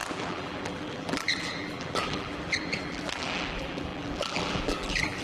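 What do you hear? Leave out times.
Badminton rally.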